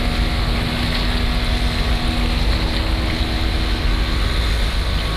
On the coast, Fishing boat on the sea, Birds singing